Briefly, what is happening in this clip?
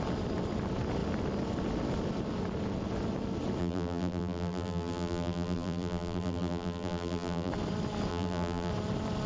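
DJI Phantom 2 quadcopter's four motors and propellers running steadily while it hovers, a buzzing hum of several tones that drift slightly in pitch. Heard through the onboard GoPro's microphone, with heavy wind rumble over it.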